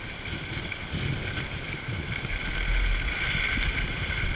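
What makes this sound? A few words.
skis on snow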